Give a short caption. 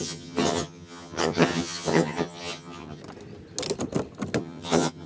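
Knocks and rattles from a Hobie Pro Angler fishing kayak and the gear on its deck, coming in irregular clusters of sharp clicks.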